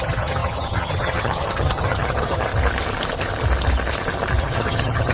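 A wok of chicken stew with pork and beans, potatoes and chayote bubbling on the stove, with soft, irregular low plops from the broth.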